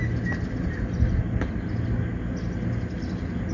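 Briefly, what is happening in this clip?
Outdoor ambience with a steady low rumble.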